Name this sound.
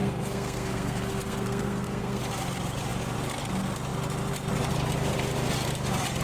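lawn mower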